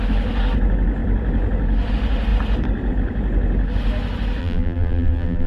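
Suzuki Inazuma GW250's 248 cc parallel-twin engine running at low revs while the motorcycle rolls slowly, a steady low rumble. A hiss swells and fades about every two seconds over it.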